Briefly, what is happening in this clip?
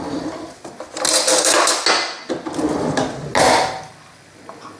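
Glass bowls clinking and knocking together as honey is poured from one into another.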